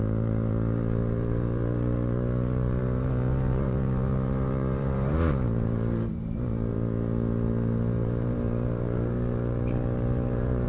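Yamaha R15M's 155 cc single-cylinder engine running hard at speed through a loud aftermarket Akrapovic exhaust, a steady drone. Its pitch dips briefly about three and a half and five and a half seconds in.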